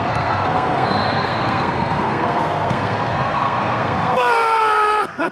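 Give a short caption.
Basketball game in a gym: a ball dribbling on the hardwood floor under steady crowd and player noise.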